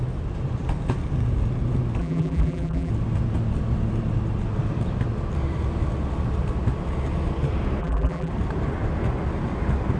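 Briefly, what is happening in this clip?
Xootr kick scooter's wheels rolling over sidewalk pavement, with a steady rumble and city street traffic behind.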